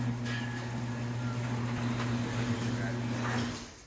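Electric golf cart's reverse warning buzzer giving one steady, low, unchanging buzz for about three and a half seconds as the cart backs up, starting suddenly just after the start and cutting off sharply near the end.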